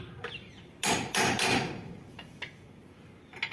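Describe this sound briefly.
Steel spanners knocking and clinking against the metal pulleys and bolts of a Swaraj 8100 combine harvester's belt drive, in irregular clusters of sharp metallic knocks, some in quick runs of several strokes.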